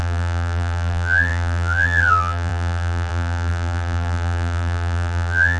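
Pet European starling whistling a two-part phrase about a second in: a short rising whistle, then a longer one that rises and falls. The same phrase starts again near the end.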